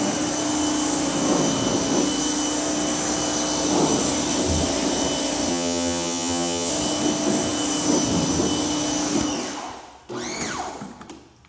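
Pressure washer running and spraying water onto a car's side panels, a steady motor hum under the hiss of the jet. It cuts off about nine seconds in.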